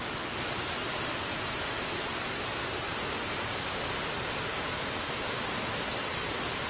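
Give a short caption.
Sahale Falls, a tall waterfall, pouring into its plunge pool: a loud, steady, unbroken rush of falling water.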